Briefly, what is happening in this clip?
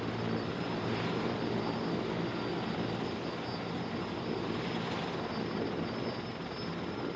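Sikorsky S-64E Skycrane heavy-lift helicopter running on the ground, its twin turbine engines and six-blade main rotor giving a loud, steady chopping rumble with a thin high turbine whine.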